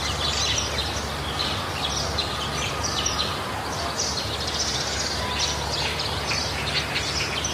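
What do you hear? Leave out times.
Outdoor ambience.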